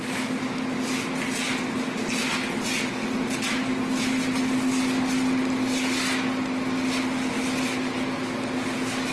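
A 1971 Mustang Fastback with its fenders and hood off being pushed by hand across a concrete shop floor: tyres rolling, shuffling footsteps and scattered scuffs and clicks, over a steady hum.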